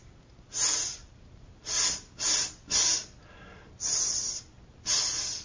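A man's voiceless /s/ sound produced as a therapy drill: two longer hisses, then three short quick ones, then two longer ones again, each a sharp high hiss with brief pauses between. The drill pattern is two slow /s/ productions for accuracy followed by three quicker ones for speed.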